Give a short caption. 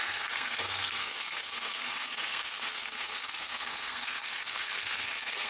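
Marinated lamb ribs sizzling in hot oil in a cast-iron grill pan, a steady hiss, while a spatula turns the pieces over to brown the other side.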